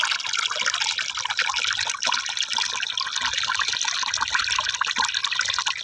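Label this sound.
pouring water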